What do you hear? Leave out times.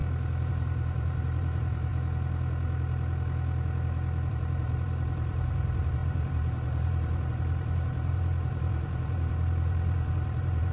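Heavy-equipment diesel engines idling steadily.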